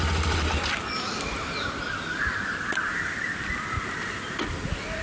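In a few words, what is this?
scooter engine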